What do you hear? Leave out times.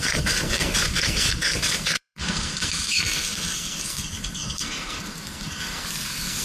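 Disposable rock salt and black pepper grinder being twisted over meat.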